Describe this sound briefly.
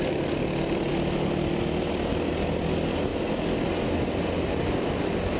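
Racing kart engine running hard under load, heard through a helmet-mounted camera. The sound is loud and steady.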